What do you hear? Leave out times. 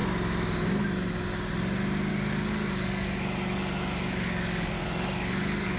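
Quad (ATV) engine running while being ridden off-road, its engine speed rising and falling a little over a steady noise of the ride.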